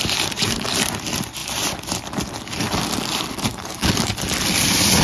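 Plastic DHL courier mailer crinkling and tearing as it is ripped open by hand, with one sharp click about half a second in and a louder stretch of rustling near the end.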